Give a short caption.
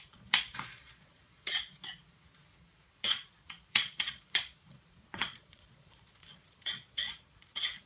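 Knife blade clicking and scraping against a metal künefe plate as it works through the kadayıf at the edge: about a dozen short, sharp strokes at uneven intervals.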